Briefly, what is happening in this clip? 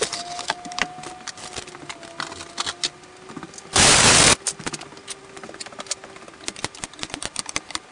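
Unpacking bar clamps from a cardboard shipping box: irregular rustling, clicks and knocks of cardboard, wrapping and metal clamp parts being handled.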